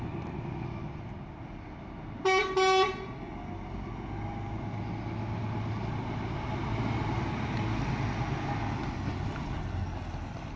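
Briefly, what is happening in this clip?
DAF CF 330 rigid truck's diesel engine running as it drives up and past, growing louder as it comes close.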